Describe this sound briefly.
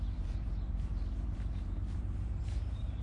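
Small birds chirping in short bursts a few times, over a steady low rumble that carries the most sound, with faint scattered ticks.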